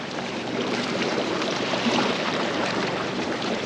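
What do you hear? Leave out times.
Waves washing and splashing against a jetty: a steady rushing wash of water that swells and ebbs, with a few brief splashes.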